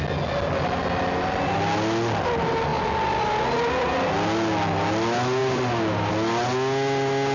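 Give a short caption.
Three-rotor turbo rotary engine of a tuned Mazda RX-7 race car, heard from inside the cockpit under hard driving on track.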